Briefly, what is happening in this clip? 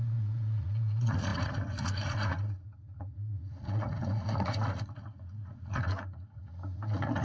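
Steady low drone of a scallop fishing boat's engine.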